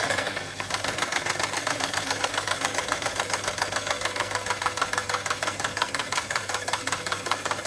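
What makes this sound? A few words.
model steam engine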